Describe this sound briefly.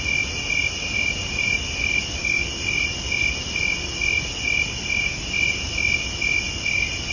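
Night chorus of crickets and bush crickets.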